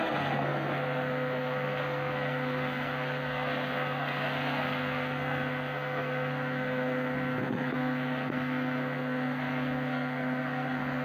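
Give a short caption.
A small car ferry's engines running with a steady, multi-pitched droning hum as it pulls away from the slipway, with a few faint knocks.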